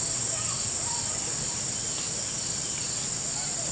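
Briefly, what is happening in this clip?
Crickets and other insects calling steadily in a continuous high drone.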